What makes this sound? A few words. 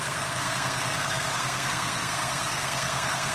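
motorcycle engine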